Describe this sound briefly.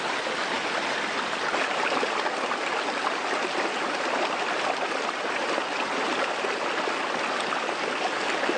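Shallow rocky stream rushing steadily over stones and a small cascade.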